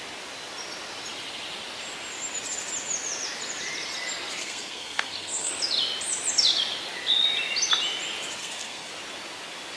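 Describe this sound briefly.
Songbirds singing in woodland.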